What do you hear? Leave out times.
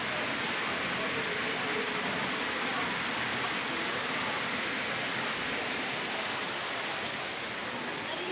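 Steady rushing of muddy floodwater pouring down concrete steps and across a flooded yard, mixed with heavy rain falling.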